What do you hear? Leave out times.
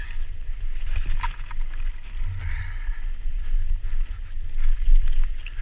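Mountain bike descending a rocky trail: tyres crunching and skidding over loose scree and rock slabs, with the bike rattling and clattering over the bumps. A steady low rumble runs underneath.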